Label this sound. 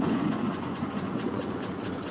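outboard motor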